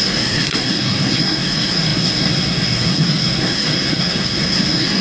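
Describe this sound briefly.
A steady high-pitched insect drone.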